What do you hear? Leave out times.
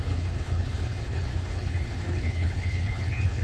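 Steady low rumble of outdoor ambience.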